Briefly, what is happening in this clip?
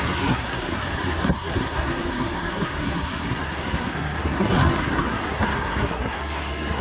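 Steady road noise of a vehicle driving through city traffic: a low engine and tyre rumble.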